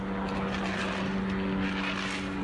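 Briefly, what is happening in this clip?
A small gasoline engine running steadily.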